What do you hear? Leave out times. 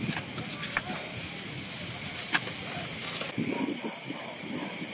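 Camp cooking sounds in a string of short shots: small clicks and taps, and short stretches of hissing.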